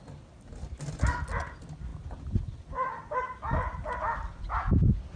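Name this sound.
dog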